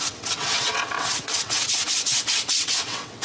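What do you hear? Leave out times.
Hand filing and sanding of a wooden accordion body.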